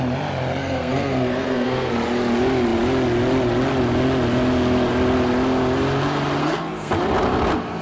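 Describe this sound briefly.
Turbocharged diesel engine of a pulling semi truck at full throttle dragging a weight sled.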